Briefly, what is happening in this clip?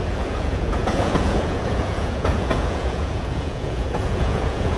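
Freight train cars, autoracks among them, rolling past: a steady low rumble with the wheels clicking again and again over rail joints.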